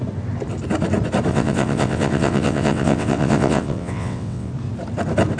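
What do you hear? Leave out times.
Lemon rind being zested on a handheld fine grater.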